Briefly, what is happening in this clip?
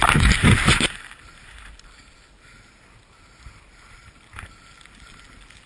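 Snowboard riding through deep powder snow: a soft steady hiss under the board.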